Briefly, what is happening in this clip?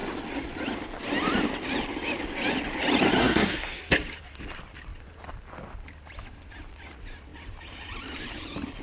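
Traxxas Stampede 2WD RC monster truck driving on a gravel road, its electric motor and tires on the gravel heard in three loud spells of throttle.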